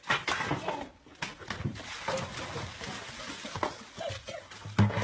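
Commotion: water splashing from a knocked-over plastic bucket and scuffling on wet concrete, with brief shouts and a heavy thump about five seconds in.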